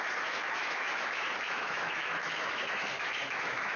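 Audience applauding steadily at full strength.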